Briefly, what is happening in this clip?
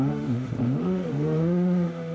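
Rally cars on a loose dirt stage, engines revving hard and dropping again and again through gear changes and lifts for corners.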